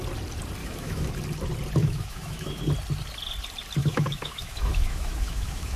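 Water trickling and pouring around a kayak on a flowing creek, with a few sharp knocks from the paddle and fishing rod being handled on the kayak, about two and four seconds in.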